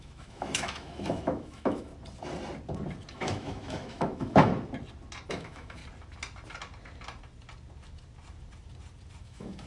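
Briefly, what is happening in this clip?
Scattered metallic clinks and knocks as bolts are started into an aluminium CVT transmission case and the case is handled on the workbench.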